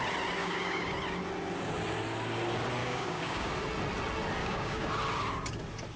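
Car sounds in a film soundtrack: engine and tyre noise under a dense din of effects, with a couple of sharp clicks near the end as it dies away.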